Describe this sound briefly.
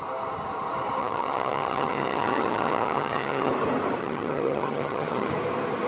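Seibu 20000 series electric commuter train passing close by, wheels rumbling and clattering on the rails.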